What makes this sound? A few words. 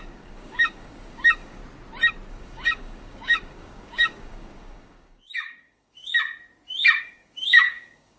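eagle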